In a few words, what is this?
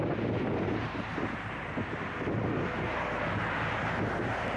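jet engine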